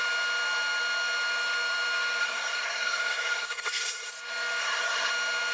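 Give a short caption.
Band saw running steadily, its blade cutting through a small firewood log to slice off thin discs.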